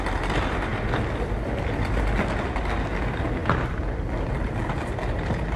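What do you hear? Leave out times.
Small plastic wheels of inflatable vinyl pull-along toy trains rolling and rattling across a wooden floor as they are pulled on strings, with sharp clicks of high-heeled footsteps.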